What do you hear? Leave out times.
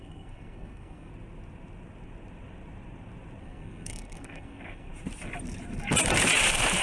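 Car driving with steady road and engine noise.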